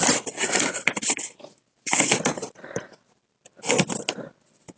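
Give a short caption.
A sheet of paper being folded by hand and its creases smoothed down with the fingertips: soft rustles and scrapes coming in short spells, with brief pauses between.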